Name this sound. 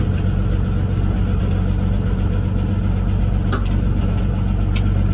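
truck engine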